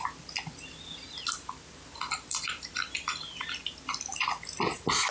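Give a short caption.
Small dog licking and chewing pieces of popsicle from a hand.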